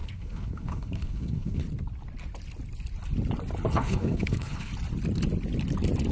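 Steady low rumble of a small outrigger fishing boat under way at sea, with wind buffeting the microphone, growing louder about three seconds in.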